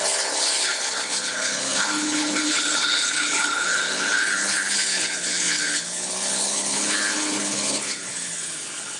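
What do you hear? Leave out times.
Brush cutter with a circular metal blade running at high speed, its engine pitch rising and falling over and over as the blade chops through burned shoots.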